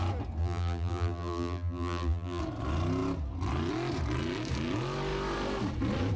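Formula Offroad buggy's engine revving hard under load up a steep dirt climb, its pitch rising and falling over and over as the throttle is worked.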